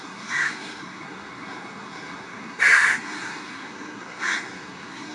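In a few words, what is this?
crow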